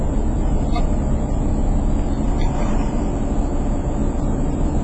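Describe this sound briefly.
Steady low rumble of a vehicle's engine and road noise heard from inside the cabin while driving.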